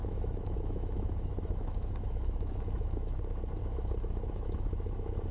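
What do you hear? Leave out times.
Cessna 172SP's four-cylinder Lycoming engine and propeller running at low power while taxiing, heard from inside the cockpit as a steady, rapid low throb.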